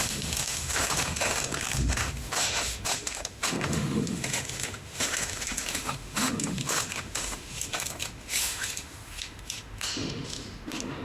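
Heat-sealed plastic-film popcorn pouches crinkling and crackling as they are handled, in quick irregular sharp clicks. A faint steady hum runs underneath.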